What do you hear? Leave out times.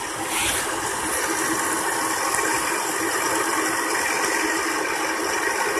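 Olite AL96 tri-level power supply running on test: a steady whirring hiss with a few faint held tones.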